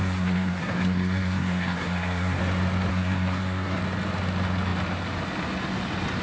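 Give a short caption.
Kubota rice combine harvester running at steady working speed, a continuous low diesel drone from its engine and threshing machinery.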